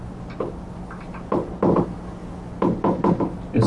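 Chalk writing on a blackboard: a string of short, irregular taps and clicks as the strokes and dots are made.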